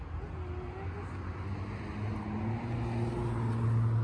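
A steady, low engine hum at one unchanging pitch, growing louder through the second half.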